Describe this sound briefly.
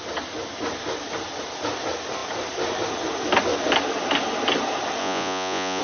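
Narrow-gauge steam locomotive approaching slowly with a goods train: steam hissing, with scattered clicks and knocks from the wheels and running gear.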